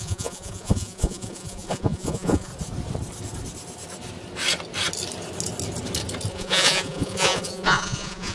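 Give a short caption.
Short hisses from an aerosol spray-paint can, mixed with irregular scraping, rubbing and knocks of a cardboard box being handled.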